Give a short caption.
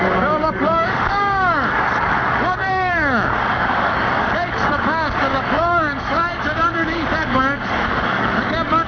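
Hockey arena crowd cheering steadily after a home-team goal, with many pitched calls that rise and fall through the din. The sound is heard as old TV broadcast audio.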